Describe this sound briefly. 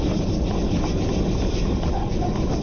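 Steady, loud running rumble on the footplate of GWR Grange-class 4-6-0 steam locomotive No. 6880 Betton Grange as it travels along the line.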